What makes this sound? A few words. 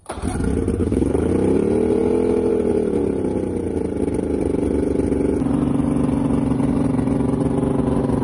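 outboard motor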